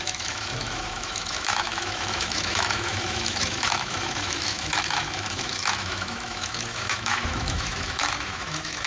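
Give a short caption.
Lego hockey-stick ball lift running: a small electric motor and gearing whir steadily.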